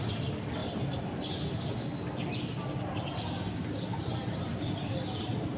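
Small birds chirping in short repeated bursts over the low, steady murmur of a standing crowd.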